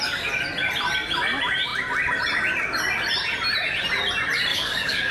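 Several caged white-rumped shamas (murai batu) singing at once: a dense, unbroken tangle of overlapping whistles, fast trills and harsh squawking notes.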